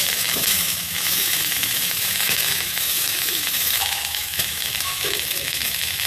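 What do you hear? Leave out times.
Food frying in hot oil in a pan: a steady sizzle with scattered pops and a few sharper ticks.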